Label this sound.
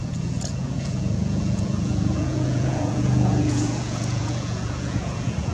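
engine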